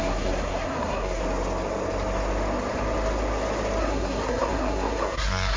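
Tractor-driven wheat thresher running steadily under load, with the tractor's diesel engine humming beneath the clatter and rush of the machine. About five seconds in, the sound changes abruptly and the tractor engine comes to the front, louder and closer.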